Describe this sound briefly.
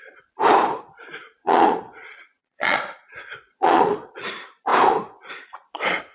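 A man breathing hard from exertion.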